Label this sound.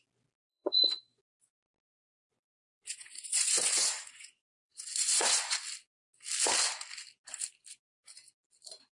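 knife cutting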